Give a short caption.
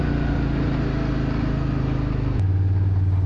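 Can-Am four-wheeler (ATV) engine running as the machine rides slowly.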